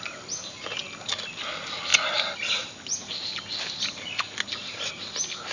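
Chewing and crunching of small roasted sparrows being eaten by hand: scattered clicks, cracks and wet mouth sounds. A short high rising chirp from a small bird repeats several times behind it.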